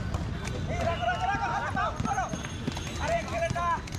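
Young players shouting calls across the court, high-pitched, in two bursts, over the steady rumble of inline skate wheels on the hard court, with a few sharp knocks.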